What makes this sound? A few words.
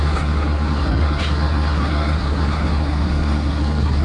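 vehicle engine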